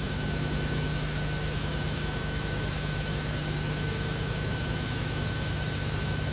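Steady recording hiss with a low hum and a faint thin high tone running through it. No tool or engine sounds are heard.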